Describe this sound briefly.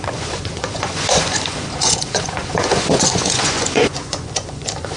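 Small clicks, taps and scrapes of hands and a screwdriver working a copper wire loop onto a duplex receptacle's terminal screw and tightening it down.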